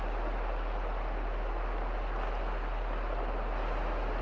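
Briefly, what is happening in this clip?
Small Baltic Sea waves washing through shallow water: a steady, even rush of surf, with a constant deep rumble underneath.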